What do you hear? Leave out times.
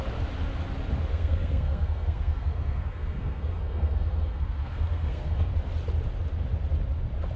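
Sea Ray Sundancer cruiser under way: steady wind noise on the microphone over a low, even rumble from the boat and water along the hull.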